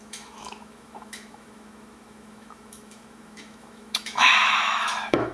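A man drinking water from a glass: faint swallowing sounds, then a loud breathy exhale of relief lasting about a second, about four seconds in, followed by a short knock as the glass is set down. A steady low hum runs underneath.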